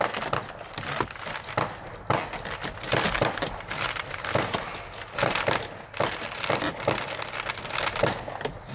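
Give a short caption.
Irregular sharp plastic clicks and knocks from a dash air vent on a 1995–99 GM pickup as it is handled and pushed into its opening in the dash.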